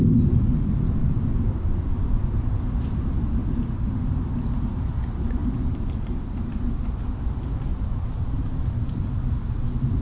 waldberg, forest with woodpecker
Inside the forest. The sound of a woodpecker working on an old trunk and a plane passing the sky
Waldberg, Wald mit Specht
Im Wald. Das Geräusch von einem Specht, der an einem alten Stamm arbeitet, und ein Flugzeug fliegt am Himmel.
Waldberg, forêt avec pivert
En forêt. Le bruit d’un pivert qui cogne contre un vieux tronc d’arbre et un avion qui vole dans le ciel.